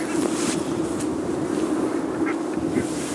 Hattem, The Netherlands - Railwaybridge Zwolle
field recording from the new railway bridge
14 April 2013